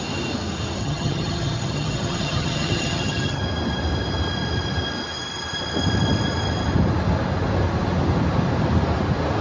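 A Rhein-Ruhr-Express Siemens Desiro HC double-deck electric multiple unit rolling past along the platform. A high-pitched whine of several steady tones shifts to a new pitch just over two and a half seconds in and fades out around six and a half seconds in, while the low rumble of the wheels on the rails grows louder from about five and a half seconds in.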